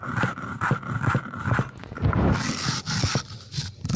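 Hand-held grinding stone (lodha) rubbed back and forth on a flat stone slab (sil), grinding dry grains: a rhythmic gritty stone-on-stone scraping, two or three strokes a second.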